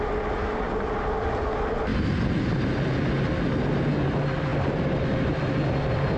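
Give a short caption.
Electric bike riding: a steady hub-motor whine over tyre and wind noise.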